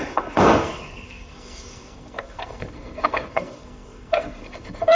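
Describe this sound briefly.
Metal parts of an antique beer hand pump being taken apart by hand.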